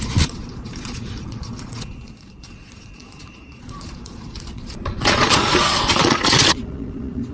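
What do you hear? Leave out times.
Thin disposable plastic gloves crinkling and rustling as gloved hands mix rice with canned tuna and mayonnaise in a stainless steel bowl.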